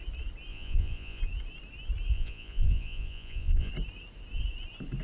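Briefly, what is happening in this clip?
Chorus of spring peepers: many short, rising peeps overlapping in a steady high-pitched chorus. A few low thumps come and go over it.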